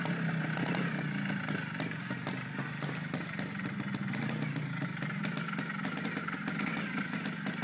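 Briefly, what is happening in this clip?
SWM twinshock trials motorcycle's single-cylinder two-stroke engine running at low speed and revved up and down in short blips again and again, on its first run after a rebuild. Knocks and clatter come through between the revs.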